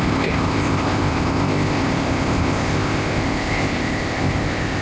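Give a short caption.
Steady hum and rushing noise of aquarium pumps and circulating water in a coral quarantine vat room, with the flow to the vat not fully shut off.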